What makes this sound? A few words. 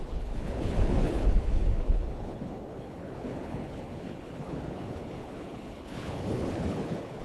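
ocean waves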